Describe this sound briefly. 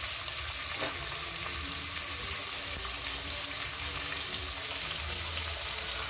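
Sliced red onion frying in hot cooking oil in a pot: a steady sizzle with dense, fine crackling.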